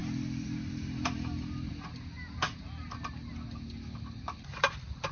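Sharp clicks and clacks of a folding metal camp table's frame and mesh top being handled and set in place, about five times, over a low steady hum that stops about four seconds in.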